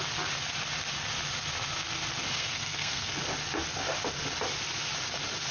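Chopped vegetables sizzling in a little oil in a frying pan, a steady hiss. From about three seconds in, a wooden spatula scrapes and tosses them in short strokes.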